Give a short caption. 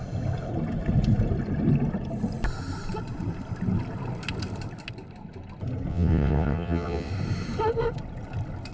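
Scuba breathing underwater: exhaled bubbles from a regulator rumbling and gurgling past the camera.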